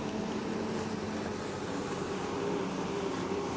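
A motor vehicle's engine running steadily, a hum with several held tones.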